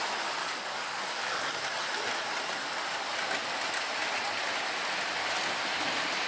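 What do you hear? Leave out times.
O-gauge model train running along the layout track, a steady hissing running noise of wheels on rail, a little louder as it draws near.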